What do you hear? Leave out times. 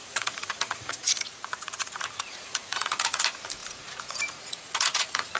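Rubber mallet tapping pallet-wood boards into place on a wooden box frame, in rapid runs of taps, with a couple of longer stretches of a cordless drill driving screws into the wood.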